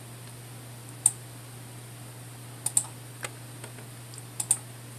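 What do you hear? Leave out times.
A few sharp clicks of a computer mouse against a faint low hum.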